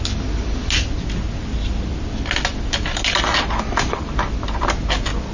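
One sharp click about half a second in, then faint scattered clicks and rustles: gloved hands handling the ribbon cable and plastic parts inside an opened laptop.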